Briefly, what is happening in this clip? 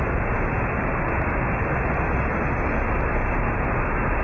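Steady, dull rushing noise with no high hiss, holding level throughout, with no separate hits or tones.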